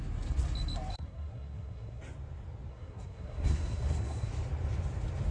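Route bus driving, heard from inside the cabin: a steady low rumble of engine and road noise that gets louder about two-thirds of the way in.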